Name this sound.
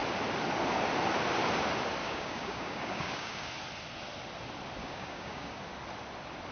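ocean waves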